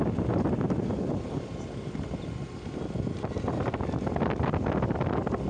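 Wind buffeting a phone microphone on a motor scooter riding at speed, a dense, gusty rush with the scooter's running engine and tyres underneath. It eases a little about one and a half seconds in, then grows gustier again.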